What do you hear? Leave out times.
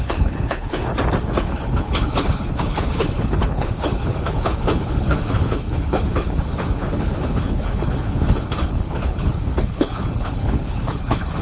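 Train wheels rolling along steel rails: a steady low rumble with a dense, irregular clatter of wheels over the track.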